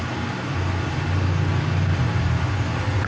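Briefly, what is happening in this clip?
Steady low hum of a reef aquarium's pumps and circulating water.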